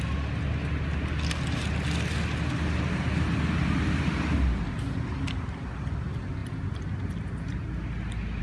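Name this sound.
vehicle engine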